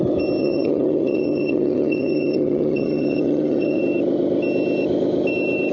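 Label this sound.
RC truck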